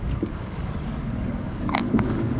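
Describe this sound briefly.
Steady low rumble of wind buffeting the microphone on an open boat.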